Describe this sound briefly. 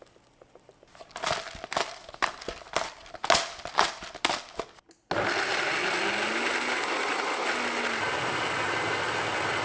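Countertop blender breaking up soaked cashews and onion chunks: a run of irregular knocking and clattering as the blades hit the pieces.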